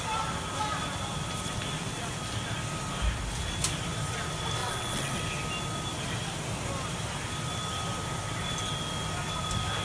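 Steady low rumble of a parked fire truck's diesel engine running, with a short thump about three seconds in.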